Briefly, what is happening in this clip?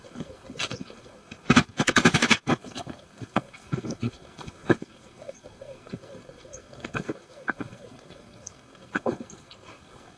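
Pallet-wood slats knocking and clattering against each other and the work surface as they are handled and laid out, in about half a dozen short bursts with quiet stretches between.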